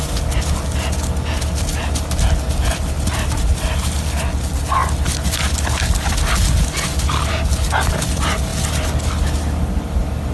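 A black puppy and a red Doberman playing tug-of-war with a rope toy: paws scuffling and rustling on dry grass with many short clicks, and a few brief growls in the middle.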